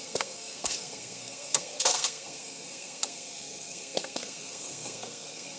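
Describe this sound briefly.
MEC FL-8 spring-forming machine running as it makes small double torsion springs from fine wire.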